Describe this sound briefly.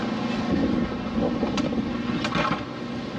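Plastic antenna housing being handled and fitted, giving a few short light clicks and knocks scattered through. Under it runs a steady low hum, with wind on the microphone.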